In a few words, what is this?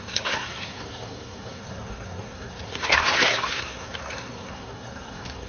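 water splashing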